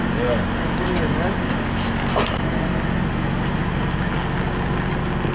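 Fire engine's diesel engine idling with a steady low hum, and a single sharp click a little over one and a half seconds in.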